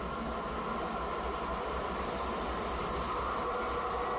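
Voith Maxima diesel locomotive hauling a train of hopper wagons, its engine running with a low pulsing rumble over the noise of the wheels on the rails, growing steadily louder as it approaches.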